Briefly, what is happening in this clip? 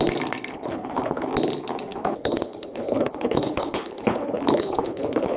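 Glass marbles in a wooden Cuboro marble run. A few separate clicks sound while the pieces are set in place.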